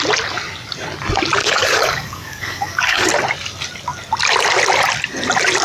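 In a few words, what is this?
wading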